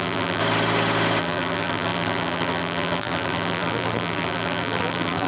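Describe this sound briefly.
Compact tractor's engine running steadily while its hydraulic backhoe digs dirt around a tree stump.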